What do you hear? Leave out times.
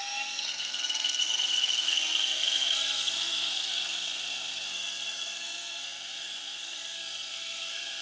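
Small model helicopter's motor and rotor whining under power.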